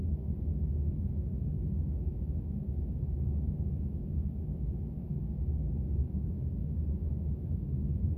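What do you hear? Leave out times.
Steady low hum and rumble of room background noise, even throughout with no distinct events.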